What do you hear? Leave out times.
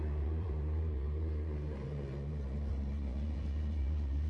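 Passenger train coaches rolling past at speed: a steady rumble of wheels on rail with some clickety-clack.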